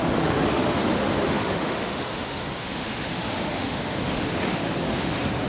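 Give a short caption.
Ocean surf washing onto a beach.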